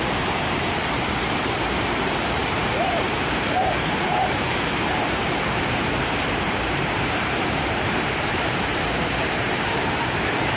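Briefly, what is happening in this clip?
FlowRider sheet-wave machine: a thin sheet of pumped water rushing steadily up and over the padded ramp as a continuous loud whoosh.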